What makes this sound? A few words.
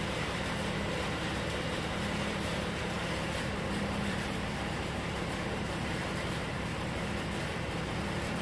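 sawmill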